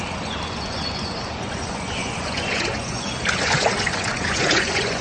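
Shallow lake water splashing and lapping, with a busier run of small splashes from about three seconds in.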